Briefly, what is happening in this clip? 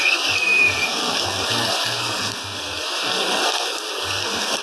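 Heavy rain pouring down on a street: a steady hiss of rainfall and rushing runoff water.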